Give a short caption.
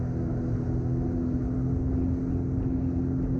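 Sea-Doo personal watercraft engine running at speed.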